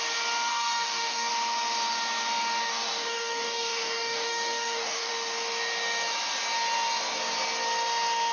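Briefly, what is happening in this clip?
Electric chainsaw on a chainsaw mill ripping lengthwise through a log, its motor whining steadily under load as the chain cuts.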